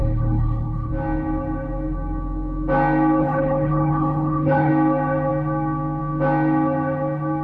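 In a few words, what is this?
church bell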